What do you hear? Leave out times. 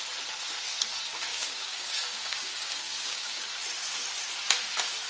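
Pork belly and scallop slices sizzling steadily on a griddle plate over a portable gas stove, with scattered light clicks.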